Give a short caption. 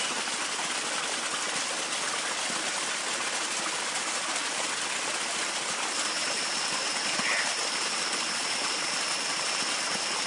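Steady rush of running water, like a stream.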